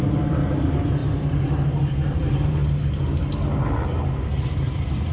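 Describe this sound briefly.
Steady low engine rumble, a motor droning at an even pitch without rising or falling.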